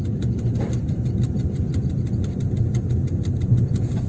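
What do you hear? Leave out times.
Two-stroke V12 diesel engine of a 2M62U locomotive, heard from the cab, running steadily at low power while the locomotive creeps up to a freight wagon.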